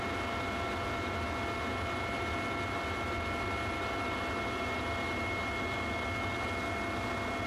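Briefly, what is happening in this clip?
Helicopter in steady flight, heard from on board: a loud, constant engine-and-rotor roar with several steady high whining tones over it.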